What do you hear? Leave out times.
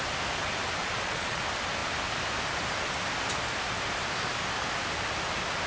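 Steady, even hiss of background noise.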